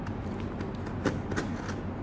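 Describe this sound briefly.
Packing tape on a cardboard parcel being cut and scraped with a box cutter.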